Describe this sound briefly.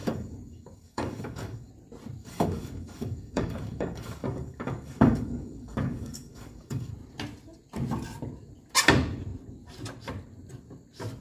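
Thin wooden boards knocking, bumping and scraping against a wooden frame as they are pushed into place by hand, in irregular knocks and rubbing scrapes with a few sharper knocks.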